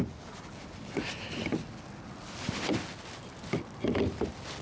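A few scattered knocks and clunks, loudest in a quick cluster about four seconds in, as a rapid charger's connector is handled and pushed into the charging socket of a Fiat 500e.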